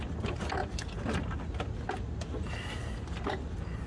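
Plastic engine cover of a Honda 3.5L V6 being pried up off its mounting pins: four sharp plastic clicks and knocks spread over a few seconds, the first the loudest.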